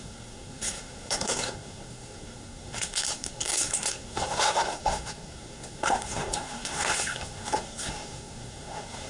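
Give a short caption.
Irregular handling noise from gloved hands working with in-ear earphones, their silicone ear tips, cable and plastic packaging: scattered rustles and crinkles with light clicks and taps.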